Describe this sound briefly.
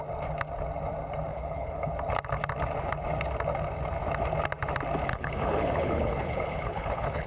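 Bicycle riding at speed, heard from a handlebar-mounted camera: steady wind and road noise with frequent small clicks and rattles.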